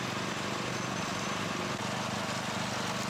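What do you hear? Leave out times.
A small engine running steadily with an even hum, over a background of crowd chatter.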